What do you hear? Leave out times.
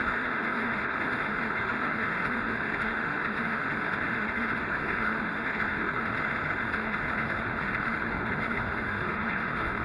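Maytag Model 72 twin-cylinder two-stroke washing-machine engine running steadily as it drives a homemade motor bicycle along the road.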